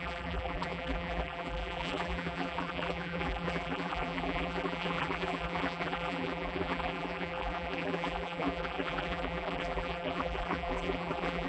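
Rain falling: a faint, steady hiss dotted with many small, irregular drop ticks.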